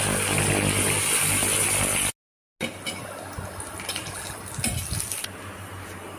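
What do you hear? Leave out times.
Ginger slices and a pompano frying in hot oil in a stainless steel pan.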